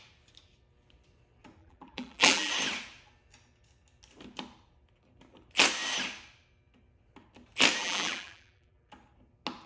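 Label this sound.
power tool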